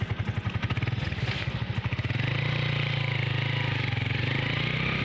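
Motorcycle engine idling with an even pulsing beat, then from about two and a half seconds in running at steadier, higher revs with a rushing noise over it.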